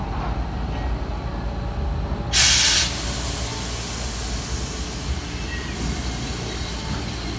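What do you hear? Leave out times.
Streetcars moving through a station square: a steady low rumble.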